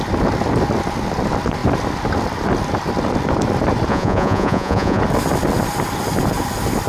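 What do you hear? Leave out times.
Wind rushing over the microphone of a bike-mounted camera while riding, with road noise and frequent small rattles and knocks from the bicycle over the pavement.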